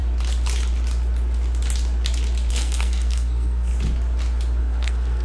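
Plastic wrapping crinkling in the hands in a run of short crackles as a trading-card pack is opened, over a steady low hum.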